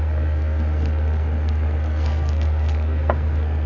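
Eating rice and curry by hand: soft wet squishing and small clicks as fingers work the food on a metal plate, with one sharper click about three seconds in, over a steady low hum.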